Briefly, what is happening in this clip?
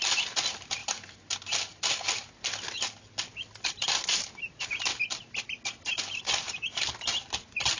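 Young chicks pecking at watermelon on newspaper, a busy run of quick taps and paper rustles, with many short, soft peeps throughout.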